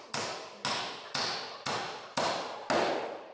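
Hammer blows on a wooden beam, a steady two strikes a second, each with a brief ringing decay; about seven blows, the last one about two and a half seconds in.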